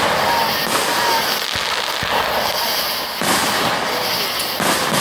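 Aerial firework shells bursting: several sharp bangs a second or so apart, with a stretch of crackling about one and a half seconds in.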